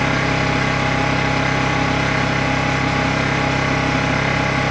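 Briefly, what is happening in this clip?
A steady mechanical hum, like an engine idling.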